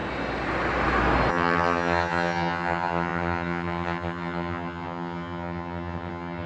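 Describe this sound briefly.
Jet airliner engines on final approach.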